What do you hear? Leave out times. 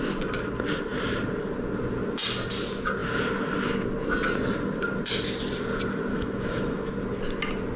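Hands working stiff electrical wires at a ceiling junction box: scattered small clicks, clinks and rustles of copper wire and metal at irregular moments, over a faint steady hum.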